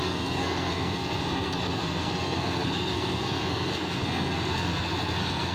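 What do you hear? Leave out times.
Rice combine harvester running steadily as it cuts through the field, its engine giving a constant low drone.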